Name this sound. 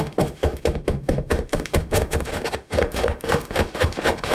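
shoe scrubbing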